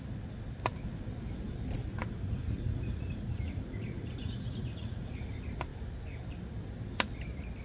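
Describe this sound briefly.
Wood fire crackling in the firebox of an offset barrel smoker, with about eight sharp pops at irregular intervals.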